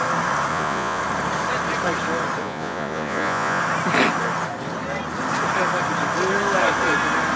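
International DT466 diesel engine of a 2006 IC CE school bus idling steadily, heard from inside the bus cabin, with voices in the background and a sharp click about three and a half seconds in.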